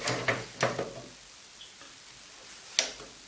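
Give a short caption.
Scattered metallic knocks and clicks from hands handling a small workpiece and tools at a stopped metal lathe's three-jaw chuck and tool post, in several short clusters with pauses between.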